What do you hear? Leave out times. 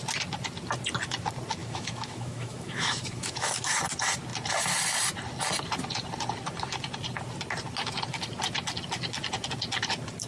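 Meal being set out and handled at a table: scattered light clicks and taps of containers and utensils.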